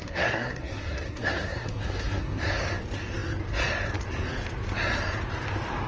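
A cyclist breathing hard under heavy effort on a steep climb, with loud puffing breaths about twice a second over a steady low rumble.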